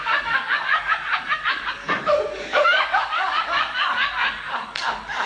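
Laughter of stage actors, high-pitched and running on in rapid short bursts, with a brief break about four and a half seconds in.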